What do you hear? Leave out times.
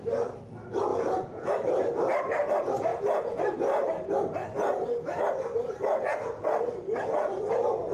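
Dogs barking continuously in a shelter kennel, one bark following close on the next.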